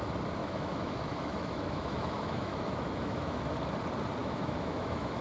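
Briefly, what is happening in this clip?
Steady wash of sea surf and wind, with the motor of a wooden fishing boat coming in toward shore running underneath.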